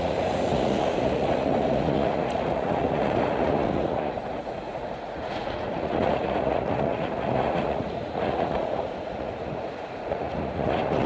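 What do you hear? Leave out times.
Wind rushing over the microphone of a bicycle-mounted camera while riding in traffic, with road rumble and many small rattles and knocks. The noise swells and eases with no quiet gaps.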